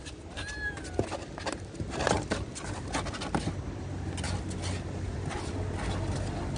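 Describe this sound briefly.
Scratching and knocking inside a cardboard box as a kitten moves about in it.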